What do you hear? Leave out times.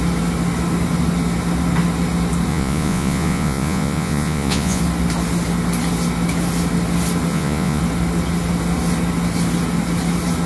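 A steady low mechanical hum with room noise throughout.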